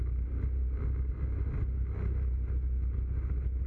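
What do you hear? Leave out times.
ATV engine running at a steady speed along a trail, a constant low drone heard from a camera mounted on the quad's front rack.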